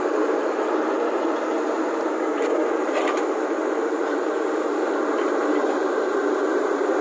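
Volvo crawler excavator's diesel engine running steadily under load as it works, with a brief clatter and thump about three seconds in as a bucketful of earth and stones lands in the steel body of a tipper truck.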